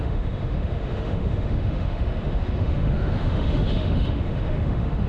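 Steady low rush of wind over a helmet-mounted camera's microphone while riding a KTM Duke 200 motorcycle, its engine running beneath.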